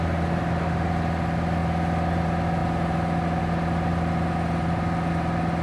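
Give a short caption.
Light touring aircraft's engine and propeller droning steadily, heard from inside the cabin.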